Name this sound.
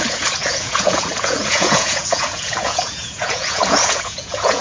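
ducklings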